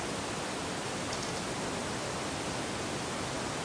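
Steady background hiss of room tone and microphone noise, with no distinct sounds.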